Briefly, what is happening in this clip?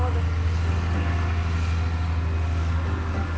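Case IH Magnum and Quadtrac tractors' diesel engines running under heavy load, pulling a stuck air drill out of the mud.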